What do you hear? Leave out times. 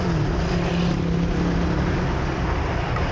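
Vehicle running along a street, a steady engine drone and road noise with the engine pitch shifting as it speeds up and slows.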